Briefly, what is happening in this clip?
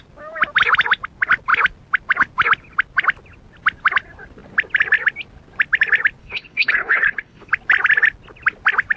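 Common quail calling over and over: quick clusters of short, sharp notes, one cluster after another with brief gaps.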